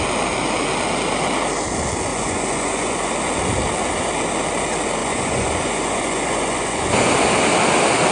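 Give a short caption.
Jeweller's torch flame blowing with a steady rushing roar while it heats gold chain links red-hot to solder their joints.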